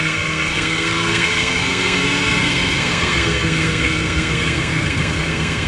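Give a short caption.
Snowmobile engine running gently at low speed.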